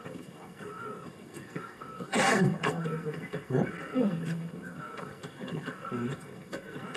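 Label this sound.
cough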